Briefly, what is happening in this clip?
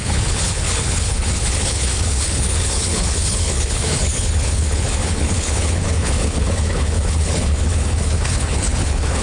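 Freight train cars rolling steadily past close by: a continuous low rumble of steel wheels on rail, with repeated clicks as the wheels pass over the rail joints.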